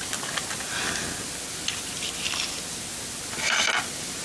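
Light clicks and taps of small plastic toy figures being handled and set down, with a brief louder rustle near the end.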